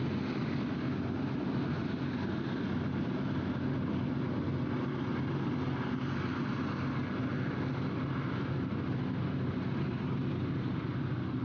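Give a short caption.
Diesel locomotives of a loaded coal train working under load: a steady engine drone over rumbling wheel and rail noise. It fades slowly as the train moves away.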